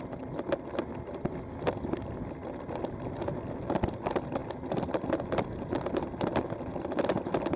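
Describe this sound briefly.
E-bike riding over a loose gravel and stone track: the tyres crunch over the stones, and the bike rattles with frequent sharp knocks from the rough surface. A steady hum runs underneath.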